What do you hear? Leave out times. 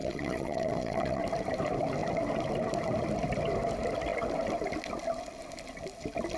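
Scuba diver breathing through a regulator underwater.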